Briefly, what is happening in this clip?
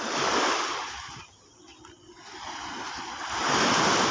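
Small waves washing up onto a sandy beach, two swells of hiss.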